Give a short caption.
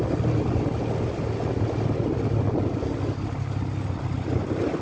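Engine of the vehicle carrying the camera running steadily while under way, with wind and road noise over it.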